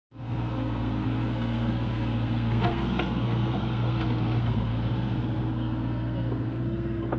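Kubota U50 mini excavator's diesel engine running steadily under load as the arm and bucket dig, a constant drone with a few faint clicks and knocks about three to four seconds in.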